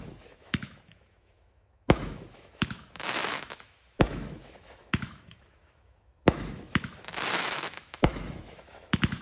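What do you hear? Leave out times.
Bright Star 'Crop Circles' 500 gram fireworks cake firing its 16 shots in an uneven string of sharp reports.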